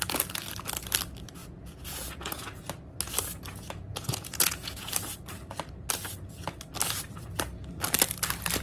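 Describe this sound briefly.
Thin clear plastic packaging crinkling and tearing as it is peeled open from packs of paper and stickers.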